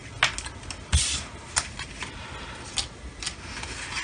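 Die-cut paper ephemera pieces being handled and set down on a desk: a few faint paper rustles and light taps, the loudest about a second in.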